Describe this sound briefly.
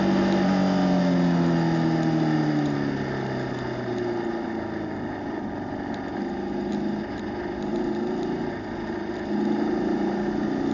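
Formula Vee's air-cooled Volkswagen flat-four engine heard onboard at racing speed: the pitch sinks early on as it slows.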